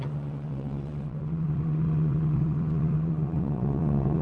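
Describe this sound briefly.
A pickup truck carrying a camper driving along a highway.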